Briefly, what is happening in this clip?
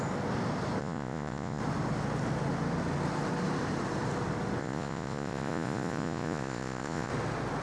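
Steady low drone of the Wightlink hybrid car ferry Victoria of Wight's engines as it passes close by, under wind on the microphone and wash of water.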